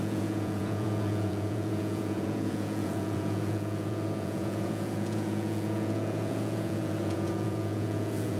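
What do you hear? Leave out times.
A fishing boat's engine running steadily under way, a constant low drone, with a hiss of rushing water from the wake over it.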